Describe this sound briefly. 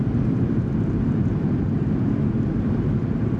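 Boeing 737-800 heard from inside the cabin over the wing during landing: a steady low rumble of engines and airflow, through the last moments of the approach, the touchdown and the rollout down the runway with the ground spoilers up.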